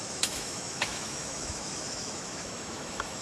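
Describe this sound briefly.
Insects chirring steadily in a high, even band.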